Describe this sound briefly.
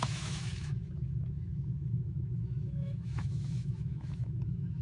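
A cat nibbling at a pot of cat grass.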